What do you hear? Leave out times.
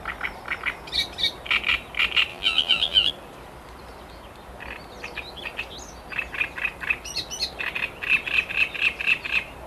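Great reed warbler singing.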